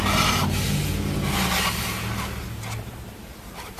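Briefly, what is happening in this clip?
A plastic figure base being turned by hand on a tabletop.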